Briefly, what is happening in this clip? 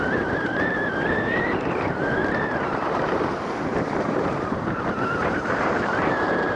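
Wind rushing over the microphone and the hiss of a Trikke ski-trike's runners carving over groomed snow on a downhill run. A wavering high whistle comes and goes over it.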